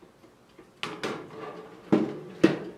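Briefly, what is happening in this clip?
Metal baking tray being slid onto a wire oven rack, clanking and scraping against the rack in several sharp knocks with a brief ring.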